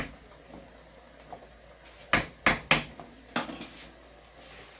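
Wooden spoon knocking against a frying pan and bowl: one sharp knock at the start, a quick run of three a little over two seconds in, and a last one about half a second later.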